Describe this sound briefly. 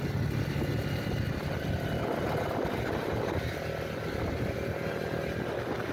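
Motorcycle engine running steadily under way, with wind noise rushing over the phone's microphone.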